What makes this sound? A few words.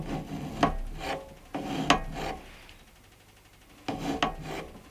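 lathe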